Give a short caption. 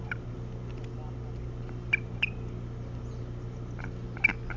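Osprey calling.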